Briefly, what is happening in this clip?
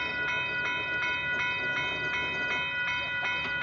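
Railroad grade-crossing warning bells ringing in rapid, even strokes at a steady level, signalling an approaching train.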